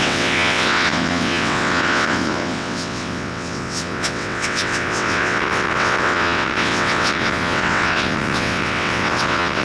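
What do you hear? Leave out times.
Road traffic passing, a broad rushing noise that swells and fades several times.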